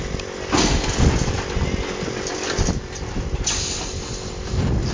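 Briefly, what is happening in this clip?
Sheep being handled through a metal sheep weighing and drafting crate: irregular knocks and rattles of the crate and its gates.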